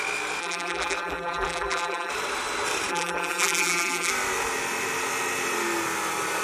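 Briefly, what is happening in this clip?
Electric abrasive chop saw with a metal-cutting blade starting abruptly and cutting through half-inch round steel stock, running loud and steady with a wavering pitch.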